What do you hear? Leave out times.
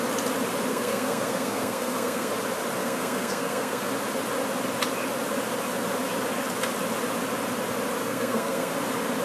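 Swarm of honeybees from an opened colony buzzing as a low, steady, even hum while their brood comb is being cut out and fitted into frames.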